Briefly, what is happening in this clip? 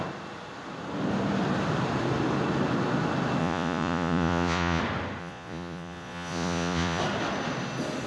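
Cursal TROA Ø550 roller-fed optimizing cross-cut saw line running: wooden boards rumble and clatter along the steel roller conveyors and through the saw as it cuts.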